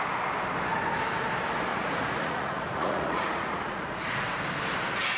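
Ice hockey rink game noise: steady crowd and arena hubbub with voices calling out, and several short hissing scrapes of skate blades on the ice in the second half.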